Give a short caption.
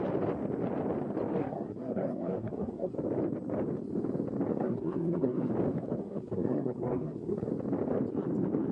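Wind buffeting the microphone in a steady, fairly loud rush with irregular knocks and flutters, and indistinct voices underneath.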